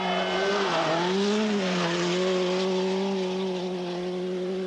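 Rally car engine running hard at high revs. The note dips and climbs again about a second in, then holds steady.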